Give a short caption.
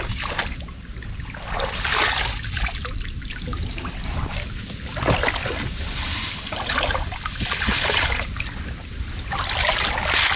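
Shallow muddy water splashing and sloshing in irregular bursts as a person wades through a flooded rice paddy and scoops a woven bamboo basket through it.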